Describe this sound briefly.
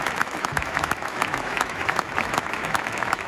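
Stadium crowd applauding steadily: dense hand-clapping from the stands, with a few faint voices mixed in.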